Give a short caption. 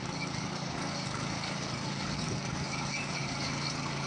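A 7 HP petrol power weeder's engine running steadily under load while its 32-blade rotary tines churn through dry soil.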